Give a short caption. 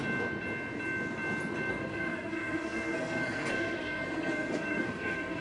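Double-stack intermodal container cars of a CN freight train rolling past: a steady, continuous rumble of steel wheels on rail, with a constant high-pitched whine running over it.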